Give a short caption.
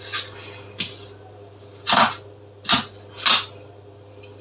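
Kitchen knife chopping leeks on a wooden cutting board: irregular single chops.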